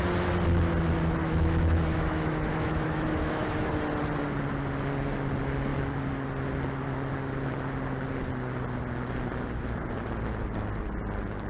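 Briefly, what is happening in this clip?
Electric motor and propeller of an E-flite Corsair RC plane, heard from a camera on the airframe under heavy wind rush on the microphone. The motor's whine slowly falls in pitch and the sound gradually fades as the plane throttles back and descends low over the grass to land.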